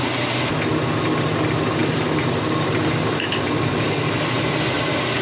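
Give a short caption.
Metal lathe running with an 8.5 mm twist drill spinning in its spindle: a steady motor and gear hum.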